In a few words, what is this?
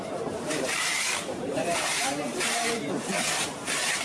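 packing tape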